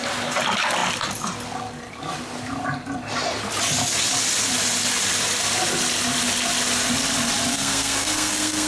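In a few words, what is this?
bathwater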